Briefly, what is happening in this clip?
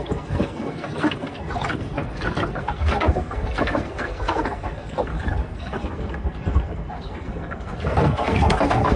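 Water lapping and gurgling along the hull of a small wooden Ilur sailing dinghy under way.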